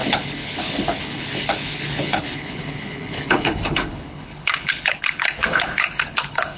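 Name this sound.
frying eggs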